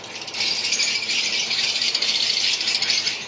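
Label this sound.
parrots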